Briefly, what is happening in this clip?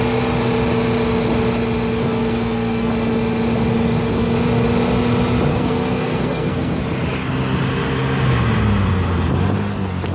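1969 Triumph Spitfire's four-cylinder engine, heard from inside the cabin.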